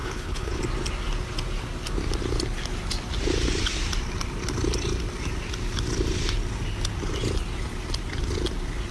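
Domestic cat purring steadily, a faint low rumble that swells and fades in a slow, even rhythm.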